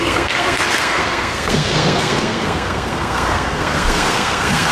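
Steady wash of ice hockey play in a rink, with two sharp clacks a little under a second apart near the start.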